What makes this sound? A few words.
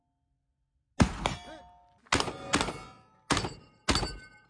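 shotgun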